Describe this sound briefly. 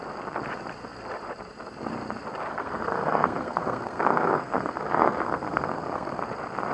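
BMW HP2 Enduro boxer-twin motorcycle ridden over a rough, stony dirt track, heard through a bike-mounted camera.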